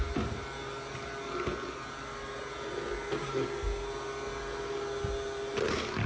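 Hover soccer disc's small fan motor whirring steadily as the toy glides over a hard floor on its cushion of air. A few knocks come as it bumps into things, with the loudest knocks about five and a half seconds in.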